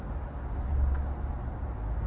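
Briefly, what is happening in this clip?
Mahindra Thar 4x4 on the move.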